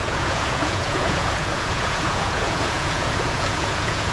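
Water rushing steadily down a water slide, a constant hiss and splash of flowing water.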